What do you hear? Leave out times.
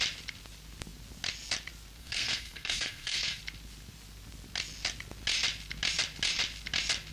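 Sharp clicks in quick bursts of several at a time, with short pauses between, over a low steady hum.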